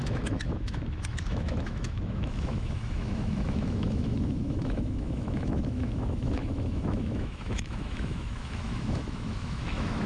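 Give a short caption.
A motor running steadily under way, with heavy wind buffeting the microphone.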